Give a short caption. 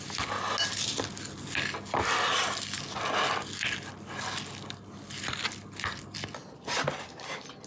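Wooden spoon stirring natto, avocado and shredded seaweed in a white ceramic bowl.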